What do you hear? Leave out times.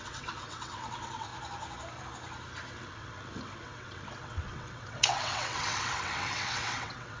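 Toothbrush scrubbing teeth.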